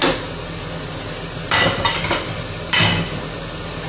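Three sharp metallic clanks of kitchenware against a stainless-steel saucepan, the second and third ringing briefly, over a steady low hum.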